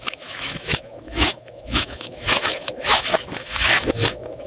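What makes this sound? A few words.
slime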